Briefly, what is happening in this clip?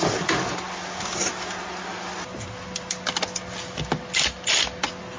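Hands working on a Chevy Suburban's engine: irregular clicks, knocks and rattles of plastic and metal parts as intake pieces are unclipped and moved, over a steady low hum.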